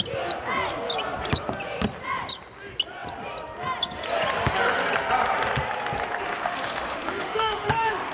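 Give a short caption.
Live basketball game sound on a hardwood court: a ball bouncing, shoes squeaking in many short chirps, and scattered voices of players and a small crowd.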